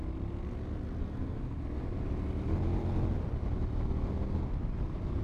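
A KTM 1290 Super Adventure R's V-twin engine accelerating on the road. Its note climbs in pitch in steps as the bike shifts up, and it grows louder over a low rush of wind and road noise.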